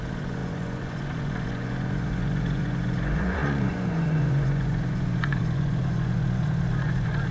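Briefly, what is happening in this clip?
Snowmobile engine running as the sled ploughs through deep powder.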